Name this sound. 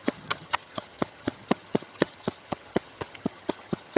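stick tapping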